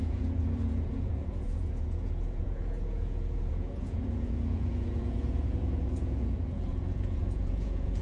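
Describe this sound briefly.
An Alexander Dennis Enviro400 double-decker bus heard from inside the passenger saloon while driving: a deep, steady engine drone whose pitch steps and glides as the bus changes speed.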